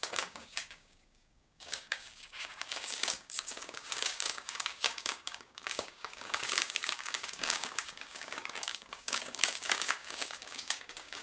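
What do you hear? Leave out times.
Thin plastic film and packaging of a glass screen protector crinkling and rustling in the hands, in dense, rapid crackles.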